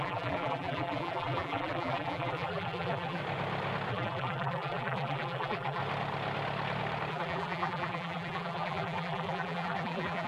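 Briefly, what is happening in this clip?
Continental A65 four-cylinder air-cooled aircraft engine running on a ground test, firing on the left magneto only.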